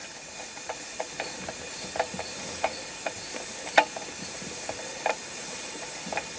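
Steady hiss of compressed air flowing through a cylinder leakdown tester into one cylinder of a GM 5.0L (305) Mercruiser V8 as the regulator is dialed up and the gauges climb, with a scatter of light clicks as the regulator knob is turned.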